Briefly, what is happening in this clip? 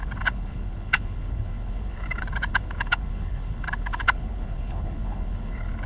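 Pot-style friction turkey call worked with a wooden striker, imitating a hen.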